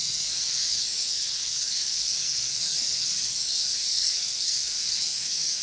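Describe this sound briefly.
Summer cicadas in a steady, high-pitched chorus that drones without a break.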